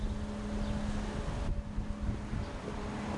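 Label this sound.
engine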